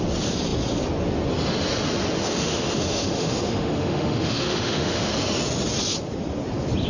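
Sand scraping and rasping as a female crocodile pushes sand over her freshly laid eggs to cover the nest, in about four long scraping bursts.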